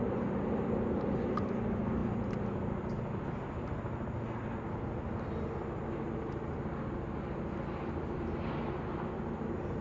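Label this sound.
aircraft engine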